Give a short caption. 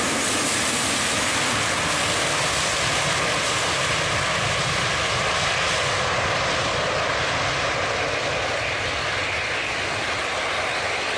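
Jetstar Airbus A320-232's IAE V2500 turbofan engines running up for takeoff.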